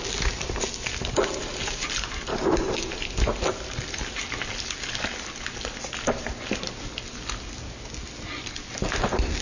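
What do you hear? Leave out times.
Hands squeezing and crumbling soft gym chalk blocks and loose chalk powder in a metal bowl: irregular soft crunches and crackles.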